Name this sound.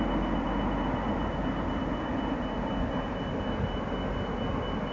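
freight train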